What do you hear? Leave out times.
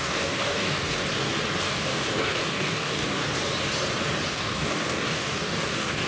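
Water running and splashing steadily into the fish tanks of an indoor recirculating aquaculture system, an even, rain-like rush with no break.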